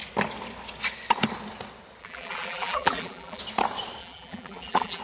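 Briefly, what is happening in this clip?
Tennis ball being struck by rackets and bouncing on a hard court during a rally.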